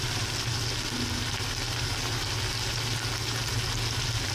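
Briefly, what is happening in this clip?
Onion-garlic-ginger masala paste with chilli powder and salt frying in oil in an aluminium kadai: a steady, even sizzle with faint scattered crackles.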